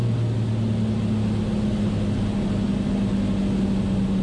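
Steady cockpit drone of a Beechcraft A36 Bonanza's piston engine and propeller, throttled back to idle for a simulated engine failure. The tone of the drone changes about a second in.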